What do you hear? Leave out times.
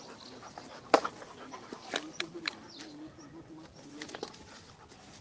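A Rottweiler and another dog play-fighting: panting and scuffling, with a few short sharp sounds.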